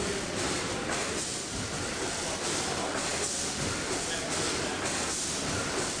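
Triple-expansion steam pumping engine running: a steady mechanical clatter of its cranks, rods and valve gear with a steam hiss that surges in an even rhythm a little more than once a second.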